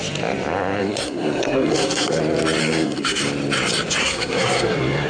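Dirt bike engine idling with a steady buzzing note, with close knocks and scrapes from handling scattered over it.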